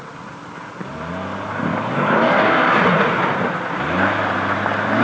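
Jeep Cherokee XJ engine revving under load as it climbs out of a rutted dirt pit, rising in pitch twice, first from about half a second in and again about three and a half seconds in. It gets louder near the end as the Jeep drives close past.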